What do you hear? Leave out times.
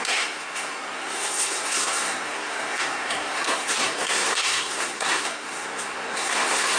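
Black stovepipe sections being handled and fitted back onto a wood cook stove.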